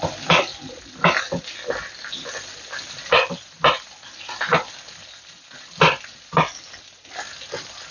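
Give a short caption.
A kitchen knife chopping garlic cloves on a bamboo chopping board.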